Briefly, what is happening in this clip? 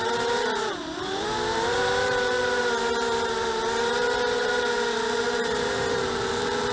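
ZMR250 racing quadcopter's four Cobra 2204 brushless motors with 5-inch Gemfan props whining, heard from the onboard camera. The pitch rises and falls with the throttle.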